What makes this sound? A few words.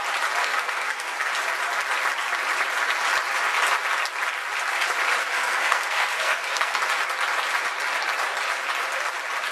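applause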